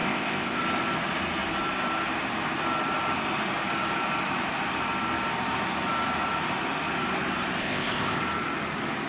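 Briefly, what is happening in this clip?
Hydraulic excavator's diesel engine running, with its travel alarm giving a steady repeated beep throughout.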